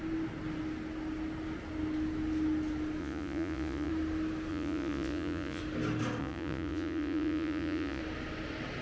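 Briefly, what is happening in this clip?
City street traffic with a loud, steady mechanical hum throughout, like a large idling engine or machine, over low rumble and a few faint knocks.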